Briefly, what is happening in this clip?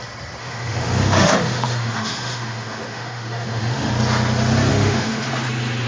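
Toyota 4Runner's engine running at low revs as it crawls over concrete pipes and rocks.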